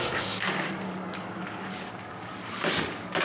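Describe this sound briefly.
Workshop handling noises: rubbing and scraping of materials on a bench with scattered light knocks, over a steady low hum of shop equipment.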